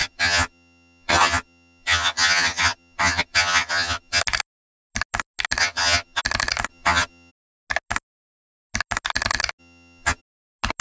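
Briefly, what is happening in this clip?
Computer keyboard typing: quick runs of key clicks in bursts of a word or two, separated by short pauses of dead silence.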